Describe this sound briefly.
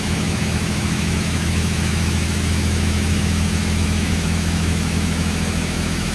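Washworld Razor Edge touchless in-bay car wash at work: a steady hiss of water spraying onto the car over a steady low hum.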